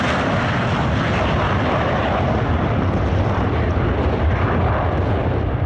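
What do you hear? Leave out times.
McDonnell Douglas MD-83 jetliner's two rear-mounted Pratt & Whitney JT8D turbofans at takeoff power during the takeoff roll: a loud, steady jet roar.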